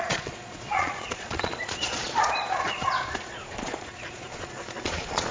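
Sheep and a herding border collie moving about a pen: quick, scattered hoof and paw taps on the ground, with several short animal calls.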